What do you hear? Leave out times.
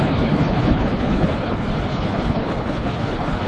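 Sea waves washing on the shore with wind blowing across the microphone.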